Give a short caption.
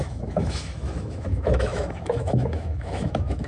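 Hand-work sounds in a car's engine bay: cloth rags rustling and rubbing, with scattered small clicks and knocks of parts and tools being handled around the diesel fuel filter.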